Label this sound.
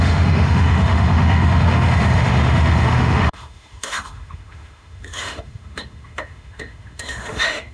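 spatula stirring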